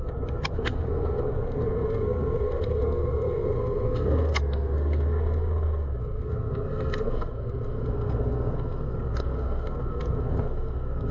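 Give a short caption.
Honda Africa Twin CRF1000 DCT's parallel-twin engine running steadily as the motorcycle rides off-road, with scattered sharp clicks and knocks throughout.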